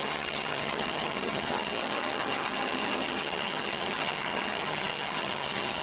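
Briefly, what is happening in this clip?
MH-60S Seahawk helicopter hovering, its twin turboshaft engines and rotor giving a steady low drone with a constant high whine over the rush of rotor wash.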